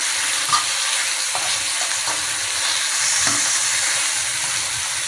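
Slices of marinated beef sizzling in hot oil in a frying pan, a steady hiss with a few short clicks as a fork taps and scrapes against the pan while turning the meat.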